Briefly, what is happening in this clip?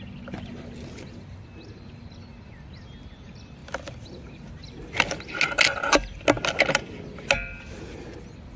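A 5.5 mm PCP air rifle firing.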